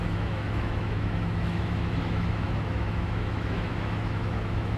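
A vehicle engine idling steadily, a low even hum that holds without change.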